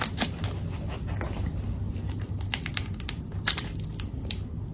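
Plastic wrapper of a mini Kit Kat crinkling and crackling as it is pulled at and torn open, a wrapper that is hard to open. Irregular sharp crackles throughout, with a louder crack about three and a half seconds in.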